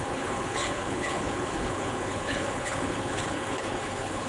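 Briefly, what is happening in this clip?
Hyd-Mech S-20A horizontal band saw running and its blade cutting through metal bar stock: a steady mechanical hum with several held tones and scattered faint ticks.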